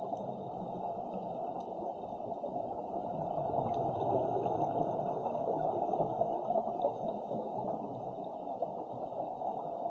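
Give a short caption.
Steady underwater water noise picked up by a submerged camera.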